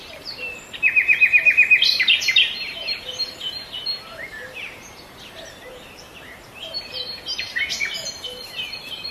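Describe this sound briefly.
Several songbirds singing and calling together: overlapping chirps and whistles with a few rapid trills.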